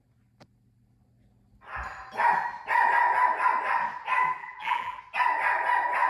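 A dog barking repeatedly, starting about one and a half seconds in, in a quick string of barks that run into one another, the way a house dog barks when someone arrives at the door.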